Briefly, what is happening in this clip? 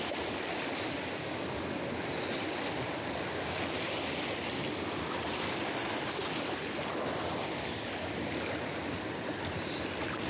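Small waves washing onto a sandy, stony shore in a steady rush of surf.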